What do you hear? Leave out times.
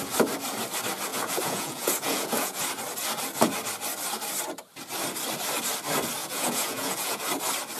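Steady abrasive scraping and rubbing on a boat's hull, going over the sides before painting.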